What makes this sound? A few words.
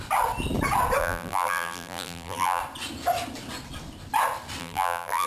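dog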